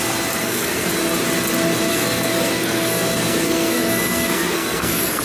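Hoover backpack vacuum cleaner running with a steady motor whine, its wand and floor tool pushed back and forth over low-pile carpet. There are a couple of light knocks about five seconds in.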